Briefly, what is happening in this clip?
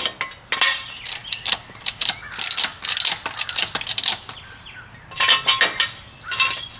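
Steel jack stand being set under a truck's axle, its ratcheting post pulled up.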